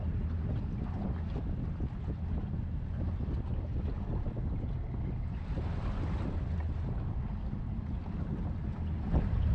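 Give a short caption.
Wind buffeting the microphone over the wash of waves against a small offshore fishing boat, a steady low rumble with a few brief louder splashes.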